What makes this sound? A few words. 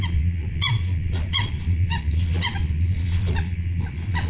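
bird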